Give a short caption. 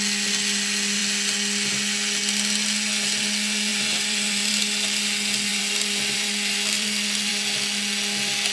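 K'NEX motor whining steadily as it drives the plastic gears and crank of a stair-arm ball lift. The plastic parts click and rattle as the arms step the balls upward.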